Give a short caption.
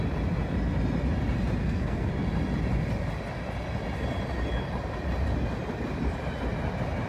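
Freight cars of a passing freight train, empty centerbeam flatcars and boxcars, rolling by steadily, their steel wheels clacking over the rail joints.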